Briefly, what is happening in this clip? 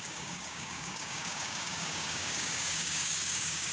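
Steady city street noise.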